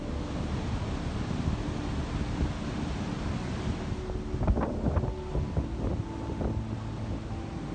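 Steady roar of white water from a waterfall and river in flood, with a few sharper gusts or splashes about halfway through.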